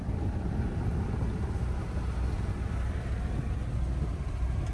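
Road and engine noise of a vehicle driving at speed, heard from inside the cab: a steady low rumble with an even hiss of tyre and wind noise over it.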